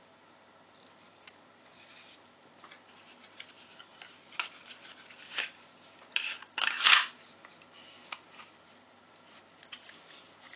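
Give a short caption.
A Walther P99 blank-firing pistol and a black plastic holster being handled: scattered small plastic clicks and rubs.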